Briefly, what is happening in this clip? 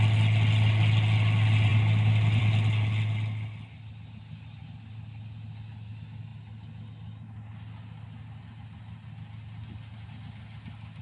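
New Holland 1545 combine harvester's engine running steadily as the machine harvests rice, a loud, even hum.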